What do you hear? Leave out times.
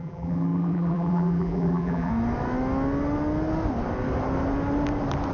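Suzuki Hayabusa Gen 3's inline-four engine pulling away and accelerating hard, its note climbing steadily from low revs.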